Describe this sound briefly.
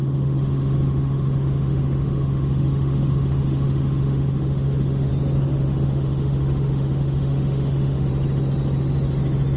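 Helicopter engine and rotor heard from inside the cabin: a loud, steady low hum that holds unchanged through lift-off and the climb.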